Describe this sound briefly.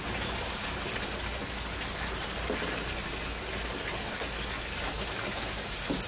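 Insects keep up a steady, high-pitched drone. A few faint knocks come from the PVC sediment lift pipe as it is lifted out of the filter.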